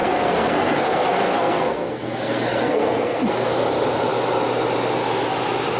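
Steady mechanical whirring of machinery, with a higher steady tone over it; the tone and part of the noise drop away about one and a half seconds in, leaving a quieter steady whirr.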